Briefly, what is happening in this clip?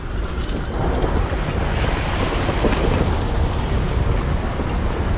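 A motor vehicle passing close by.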